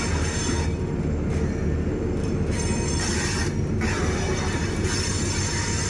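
Train running along the track, heard from on board: a steady low rumble with high-pitched squeal tones over it that fade out for a couple of seconds partway through and then come back.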